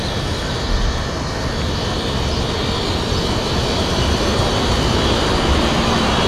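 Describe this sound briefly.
City street traffic: a steady wash of motor vehicle noise that grows gradually louder.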